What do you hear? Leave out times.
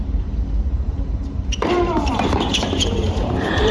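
Tennis rally heard from the stands.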